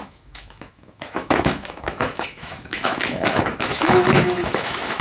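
Parcel packaging being torn and crinkled open by hand: irregular rustling and crackling of plastic and tape, with a short squeak about four seconds in.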